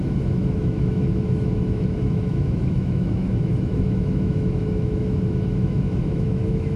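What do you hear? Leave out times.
Steady cabin noise of a Boeing 737-800 on approach, inside the cabin over the wing: the CFM56 engines' deep rush with a steady humming tone that shifts slightly in pitch a few times.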